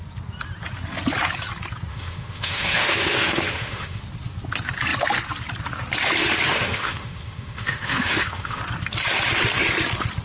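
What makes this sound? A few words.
water splashing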